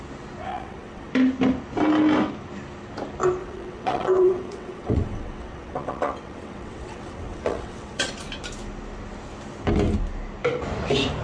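Glass storage jars and a metal mug stand being lifted and set down on a tiled kitchen countertop while it is wiped: scattered clinks and knocks, some briefly ringing, with a heavier thump about ten seconds in.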